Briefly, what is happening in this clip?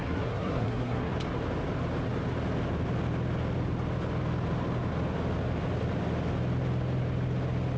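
Steady in-cabin drive noise from an SRT car under way: engine drone with a constant low hum over road and wind noise through the open sunroof.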